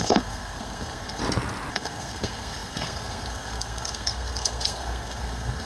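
Cockatiel moving at a shallow plastic water tray: one short loud burst of two quick hits about a third of a second in, then faint, scattered light ticks.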